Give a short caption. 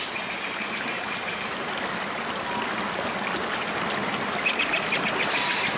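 Creek water rushing steadily over shallow riffles.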